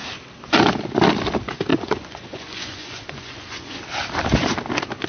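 Irregular crackling and rustling as a woven plastic bag and a nylon cast net are handled, with the sharpest crackle about half a second in.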